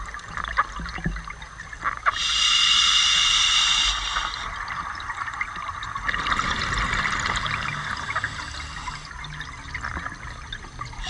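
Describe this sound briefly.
A scuba diver breathing underwater through a regulator, with bubbles gurgling.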